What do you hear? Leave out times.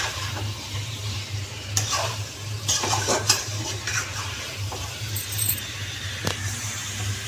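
Slotted metal spatula stirring chicken pieces through thick masala in a steel kadai, with irregular scrapes and clinks of metal against the pan. A steady low hum runs underneath.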